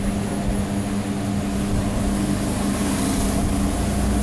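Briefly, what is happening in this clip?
A steady electric motor hum with an even rush of air, like a blower or fan running.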